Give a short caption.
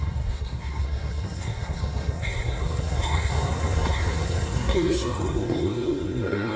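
Amtrak passenger train passing close by: the diesel locomotive's engine and wheels on the rails make a steady low rumble that builds, peaks as the locomotive goes past.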